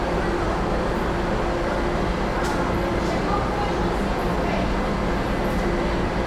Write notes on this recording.
Som Ambiente de açougue dentro do mercado central